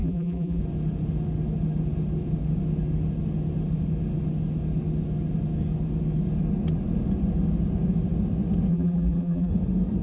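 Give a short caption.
Airbus A320-200 cabin noise over the wing: the jet engines hum steadily at low power.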